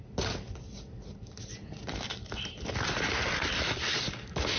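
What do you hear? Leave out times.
Paper and cardboard being handled.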